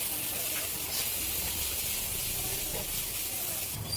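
Shredded cabbage and onions sizzling in a hot pan of oil while a steel ladle stirs them, a steady hiss with a few light knocks of the ladle.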